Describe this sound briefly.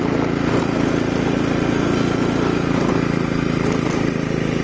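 Ariens Sno-Thro snow blower's 5-horsepower Tecumseh Snow King single-cylinder engine running steadily under load as it throws packed snow.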